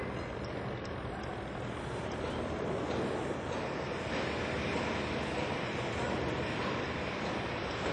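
Steady mechanical drone, like a large engine or heavy machinery running, with a low hum under it.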